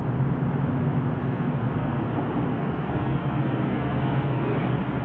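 Steady street traffic noise with a continuous low engine hum.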